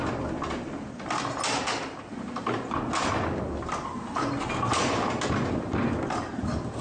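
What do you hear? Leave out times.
Metal-framed sliding stall door rattling and clanking in irregular bursts as a horse works at its latch and pushes on it.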